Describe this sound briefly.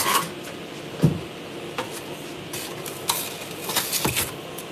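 Scattered clicks, knocks and scrapes of a plate and kitchenware handled on a countertop while a soft, ripe canistel fruit is pulled apart by hand, over a steady low hum.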